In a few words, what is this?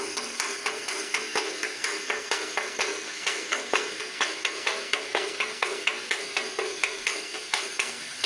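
pest repeller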